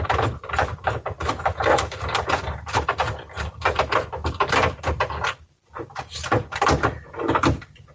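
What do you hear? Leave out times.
Hand screwdriver turning screws out of the plastic back of a computer monitor, with scattered clicks, scrapes and knocks from handling the monitor.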